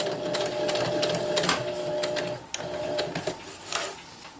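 Electric domestic sewing machine stitching through ripstop nylon, running for about two and a half seconds, pausing briefly and running again for under a second while it locks the stitch at the end of a seam. Near the end, a brief rustle as the nylon is pulled out from under the presser foot.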